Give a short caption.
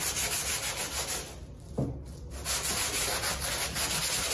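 Sanding sponge rubbed by hand in rapid back-and-forth strokes over the fiberglass underside of a 1976 Corvette hood. The strokes are loud for most of the first two-thirds.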